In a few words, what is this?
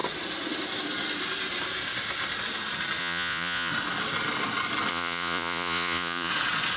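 model train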